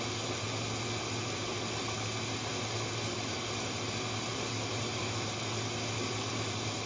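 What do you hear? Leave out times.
Submerged arc welding rig running: a steady, even rushing noise from the flux recovery vacuum drawing up flux behind the weld, over a constant low hum.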